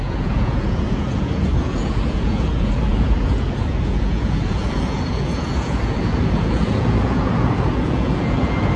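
Steady road traffic noise from vehicles on a highway, coming in after a brief silence.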